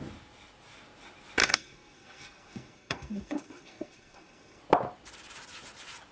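Wooden rolling pin rolling out soft bread dough on a floured countertop, a low rubbing sound broken by a few sharp wooden knocks; the loudest knocks come about one and a half and four and a half seconds in.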